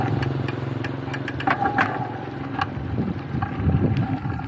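A small motorcycle engine running past, its steady low note fading after the first second or two, with wind buffeting the microphone and a few sharp ticks and rattles.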